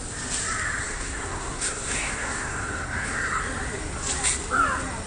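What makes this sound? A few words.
crow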